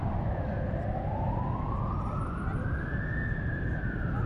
Athens - Ambulance passing through Omonia square